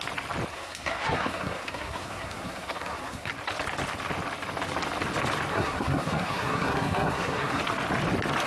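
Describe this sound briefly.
Mountain bike rolling fast down a dirt trail: tyres rumbling over dirt and stones, the bike rattling with frequent sharp knocks, and wind on the microphone.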